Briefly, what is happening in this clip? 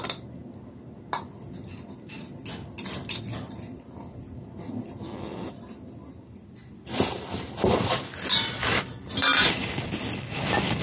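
Metal lamp-holder parts clinking and knocking as they are handled and screwed together.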